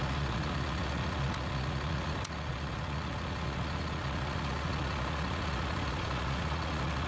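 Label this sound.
motorhome engine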